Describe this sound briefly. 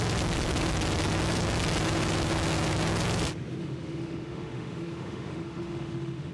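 Steady engine drone under heavy rushing noise, its pitch holding level.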